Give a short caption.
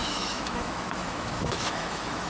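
A few light clicks from a hand-held antique Willcox & Gibbs sewing machine being handled.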